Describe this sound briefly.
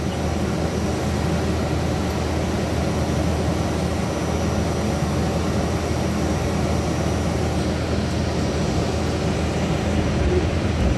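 Ride noise inside an R68A subway car running through the tunnel.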